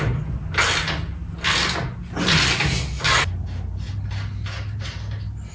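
Hand ratchet wrench clicking on its return strokes, about one stroke a second, then in shorter, quicker strokes from about three and a half seconds in. It is working a front-suspension bolt that may be seized.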